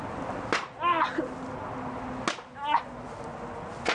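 Three sharp smacks of a flat board striking a person, well spaced about a second and a half apart, each followed by a short pained yell.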